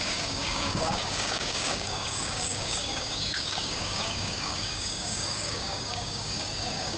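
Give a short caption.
Insects shrilling steadily.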